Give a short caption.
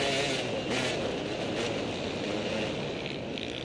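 Dirt bike engine revving hard under way, the pitch climbing and dropping through gear changes.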